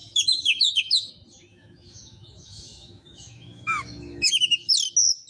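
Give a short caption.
Oriental magpie-robin singing: bursts of rapid, varied chirps and whistled phrases, some with quick downward slurs, separated by short pauses.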